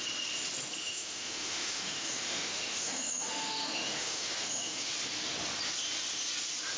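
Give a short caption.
Compressed air hissing from an air blow gun at the open mold of an LSR injection molding machine, blowing the molded silicone seals free, in steady uneven gusts over factory noise.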